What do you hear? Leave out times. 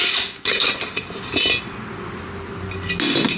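Cordless impact driver with a T27 Torx bit running in short bursts as it backs out the muffler bolts of a Stihl MS291 chainsaw.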